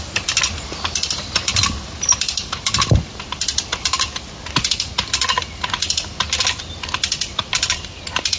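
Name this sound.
hand winch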